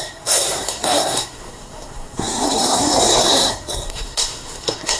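Dog sniffing hard at upturned cups while searching for a hidden treat: a few short sniffing bursts, then a longer snuffle about two seconds in.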